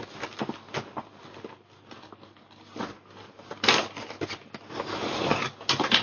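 Rustling and crinkling of a fabric backpack and the plastic bags and packaging inside it as hands rummage through them, in irregular handling noises with small clicks. It gets louder about three and a half seconds in and again near the end.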